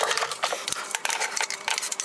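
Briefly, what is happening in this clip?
Workshop handling sounds: a steel ball-bearing drawer slide clicking and rattling as it is handled and fitted into a plywood cabinet, a bar clamp being set against the drawer box, and short runs of a cordless drill/driver. The activity comes in bursts.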